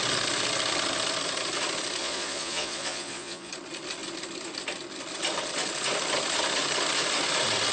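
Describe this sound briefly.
Sewing machine running steadily, stitching a seam through cotton fabric.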